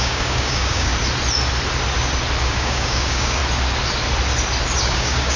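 Steady rush of a river flowing, with a small bird calling in short high chirps now and then, more often in the second half.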